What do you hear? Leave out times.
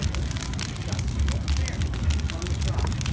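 Large brush-pile bonfire burning, with dense, irregular crackling and popping from the burning sticks over a low, steady rumble.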